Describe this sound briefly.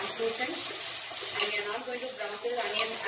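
Sliced onions sizzling in hot oil and ghee in a kadai, with a wooden spatula scraping through them as they are stirred.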